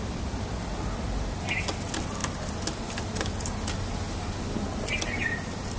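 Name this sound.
bird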